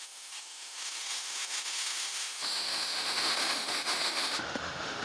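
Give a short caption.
Wind rushing and crackling over the microphone of a Honda Integra motorcycle under way, with engine and road noise underneath.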